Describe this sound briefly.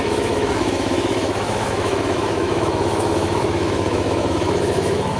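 A combine harvester's engine running steadily at an even speed.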